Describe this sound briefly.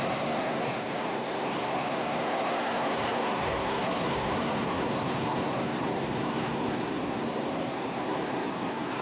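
Ocean surf breaking and washing over the shallows.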